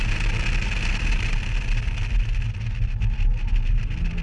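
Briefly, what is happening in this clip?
A BMW car driving at speed, with its engine running under wind rumble on an outside-mounted camera.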